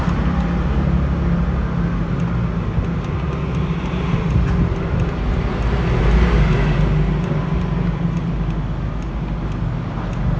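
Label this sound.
traffic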